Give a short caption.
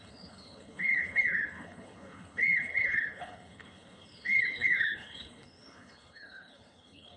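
Birds chirping.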